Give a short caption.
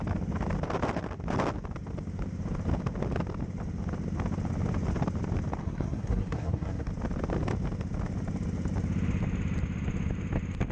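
Cruiser motorcycle engine running steadily at road speed, with wind rushing over the microphone. The engine hum eases briefly a few times.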